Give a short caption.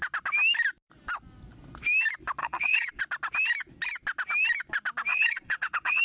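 Grey francolin (teetar) calling loudly.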